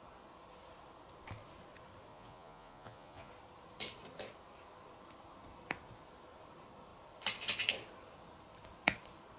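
Plastic K'nex pieces clicking and snapping together as they are fitted and handled: scattered sharp clicks, a quick run of them about two-thirds of the way in, and the loudest single click soon after.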